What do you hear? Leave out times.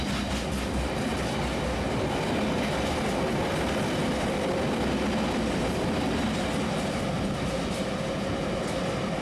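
NIR 111 Class diesel locomotive running under power as it approaches, its engine note falling gradually.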